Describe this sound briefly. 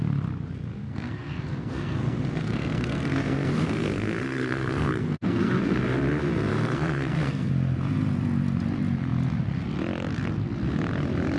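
Motocross bikes' engines revving hard as they ride past on a dirt track, the pitch rising and falling again and again with throttle and gear changes.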